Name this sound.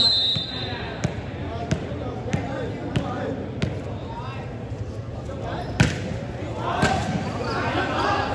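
volleyball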